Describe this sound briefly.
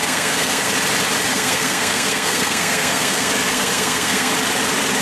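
High-speed braiding machines for shoelace and rope running steadily: an even mechanical din with a steady whine, with no starts or stops.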